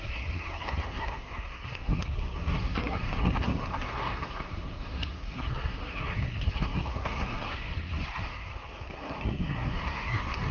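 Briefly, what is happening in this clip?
YT Capra enduro mountain bike descending a dirt trail: constant tyre rumble over dirt and loose stones, with many short knocks and rattles from the bike.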